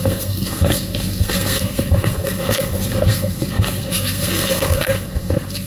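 Spatula stirring a runny batter of eggs, sugar and butter by hand in a stainless steel bowl: soft wet stirring with irregular clicks and taps of the spatula against the metal, and one sharper knock about four and a half seconds in.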